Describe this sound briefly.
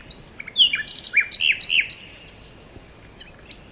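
Eurasian tree sparrows chirping.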